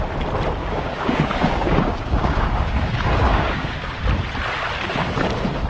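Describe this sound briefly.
Wind buffeting the microphone over small waves washing and sloshing across a shallow rock shelf, a continuous rough rush that gusts up and down.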